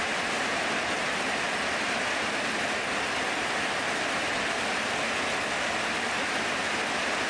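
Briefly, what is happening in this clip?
Heavy rain falling steadily, an even hiss.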